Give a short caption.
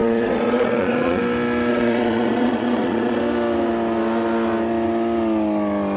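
Suzuki Hayabusa drag bike's inline-four engine held at steady high revs during a burnout, the rear tyre spinning in smoke.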